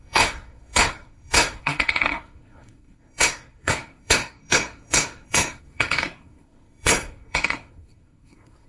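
Hand hammer blows on a red-hot steel bar on the anvil, flattening the forged chisel end of a stone drill. The blows come about two half a second in short runs with brief pauses. A couple ring on longer, and the hammering stops near the end.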